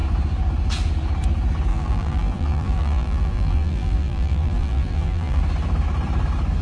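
Motor vehicle running with a steady low rumble as the camera rolls past a queue of scooters, with faint voices under it. A short sharp hiss sounds about a second in, and a shorter one half a second later.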